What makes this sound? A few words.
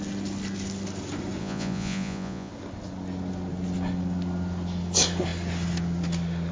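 motor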